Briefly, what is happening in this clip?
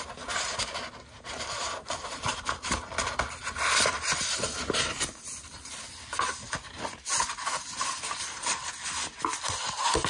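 Album photobook pages and a paper CD sleeve being handled: irregular paper rustles and scrapes as pages are turned and a CD is slid out of its sleeve, with a few sharper clicks and taps.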